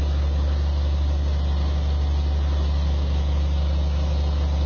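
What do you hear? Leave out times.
Boat engine running with a steady, loud, low drone.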